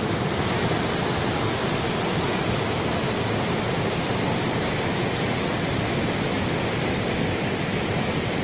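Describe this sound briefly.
Flooded river rushing in full spate over a low road causeway, a loud, steady, unbroken wash of churning water with waves breaking into spray.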